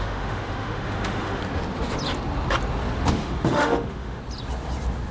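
RAF Latvija minibus engine running at a steady idle, with a few sharp knocks and clatters about two and a half to three and a half seconds in.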